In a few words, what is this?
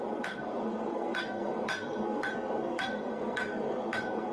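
hammer on anvil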